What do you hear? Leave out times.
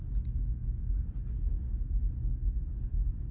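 Low, steady rumble of the ferry's engines carried through the ship's hull.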